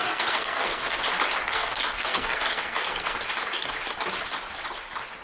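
Audience applauding after a live folk set, the clapping fading steadily away toward the end.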